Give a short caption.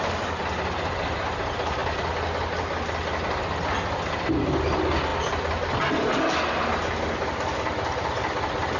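David Brown 885 tractor's three-cylinder diesel engine running steadily while its front loader works, swelling louder several times as the scoop bucket is raised and tipped to pour sawdust into the stalls.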